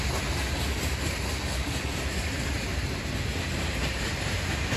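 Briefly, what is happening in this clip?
Freight cars of a mixed manifest train (hoppers, autoracks, tank cars) rolling past: a steady, loud rumble of steel wheels on the rails.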